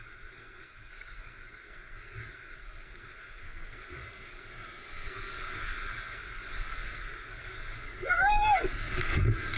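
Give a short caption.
Rushing river whitewater around a kayak, with paddle strokes splashing, as the boat runs a rapid.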